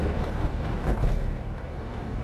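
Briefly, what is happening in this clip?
Daihatsu Copen's 660 cc four-cylinder intercooled turbo engine and road noise heard from inside the cabin while driving, steady throughout. Several short sharp knocks or creaks cut in now and then, and the engine note drops away briefly a few times.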